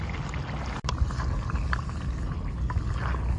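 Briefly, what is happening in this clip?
Curry simmering in a clay handi pot over a wood fire: a steady bubbling sizzle.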